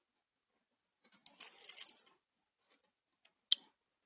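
Dead silence, then a short scuffling of handling noise against the microphone and a single sharp click near the end, as the recording starts.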